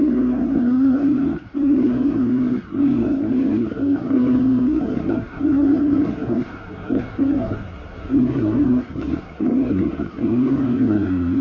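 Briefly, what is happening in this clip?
Off-road motorcycle engine being ridden hard, its pitch rising and falling over and over as the throttle is opened and shut.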